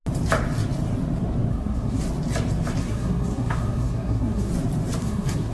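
Knife slicing through a grilled tomahawk steak, the blade giving a few faint clicks against the wooden cutting board, over a steady low hum.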